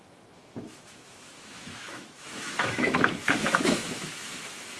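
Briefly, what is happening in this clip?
Cut thuja branches being dragged off a trailer load and dropped onto a pile.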